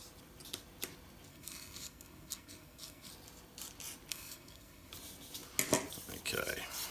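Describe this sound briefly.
Edge beveling tool shaving the corner off the edge of a leather belt loop: a run of faint, quick scraping cuts, one after another.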